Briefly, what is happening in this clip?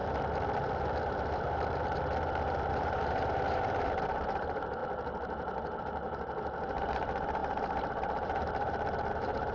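Motorcycle engine running steadily under way, with wind and road noise. The sound eases briefly a few times.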